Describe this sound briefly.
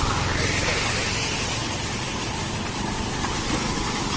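Small motorcycle engines riding through shallow floodwater on a dirt road.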